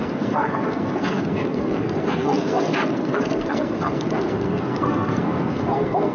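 Belgian Malinois police detection dog whining in short, high whimpers while working a search, with scattered sharp clicks.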